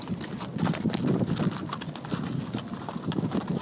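A horse's hooves stepping about on packed dirt: an irregular scatter of short knocks, with the sharpest one about a second in.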